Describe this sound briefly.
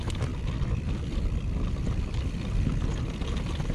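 Mountain bike riding fast down a grassy dirt trail: a steady rumble of wind on the camera's microphone and of tyres on the ground, with scattered clicks and rattles from the bike.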